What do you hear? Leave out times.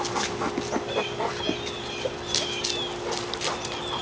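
American bully dogs playing rough on concrete: scuffling and clicks of claws and feet.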